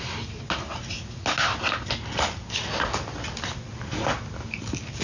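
Hard plastic parts of a tie-dye spinner kit clicking and knocking together as they are handled and fitted onto the base: a scattering of single sharp clicks, a few of them louder.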